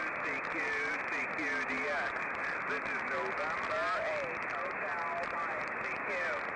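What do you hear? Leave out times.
Single-sideband voice signals coming down from the FO-29 satellite's linear transponder, heard through a Yaesu FT-817 receiver in steady hiss. The voices are garbled and unintelligible, with a thin, narrow sound cut off above the highs.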